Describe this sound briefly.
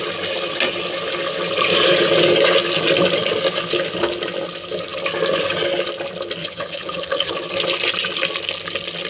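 Wet, watery cooking sounds from an opened pressure cooker of mutton korma as the curry is handled and stirred with a wooden spoon.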